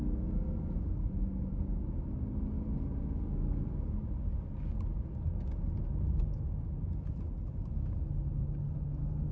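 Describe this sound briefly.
A 2012 Porsche Cayenne S's 4.8-litre V8 accelerating through the gears, heard from inside the cabin.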